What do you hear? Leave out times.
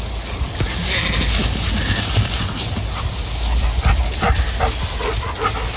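Zwartbles sheep bleating.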